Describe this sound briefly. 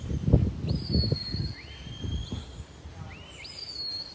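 Birds singing, short chirps and slurred notes repeating without a break, over gusts of wind buffeting the microphone.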